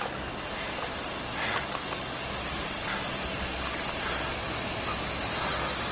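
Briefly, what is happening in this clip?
Wind and road noise on a helmet-mounted camera while cycling through city traffic.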